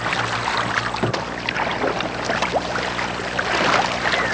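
Canoe paddles pulling through flat water in a few strokes, with soft swishes and water noise along the hull, over a steady low hum.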